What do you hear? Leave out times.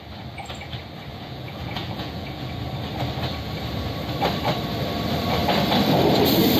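Hakone Tozan Railway 1000-series "Bernina" electric train approaching, passing close by and running away, its wheels clicking over the rail joints.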